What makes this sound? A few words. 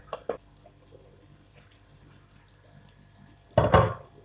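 knock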